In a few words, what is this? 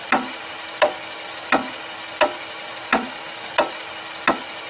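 clock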